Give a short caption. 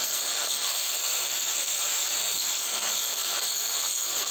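Angle grinder grinding on a welded metal pipe joint: a loud, steady high hiss without a break.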